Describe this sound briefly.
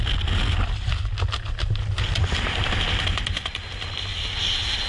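Freefall wind rushing over a skydiver's helmet-mounted camera microphone.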